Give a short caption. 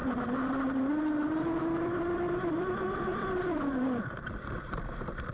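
Kyosho Inferno NEO 3.0 1/8-scale buggy's .21 nitro engine revving up and down as the throttle is worked, heard from on board, running rich.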